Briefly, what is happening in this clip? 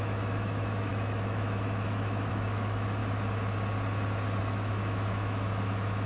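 Bombardier BR-160 snowcat engine running steadily under load as the blade pushes snow.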